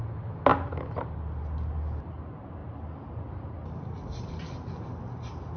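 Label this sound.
tableware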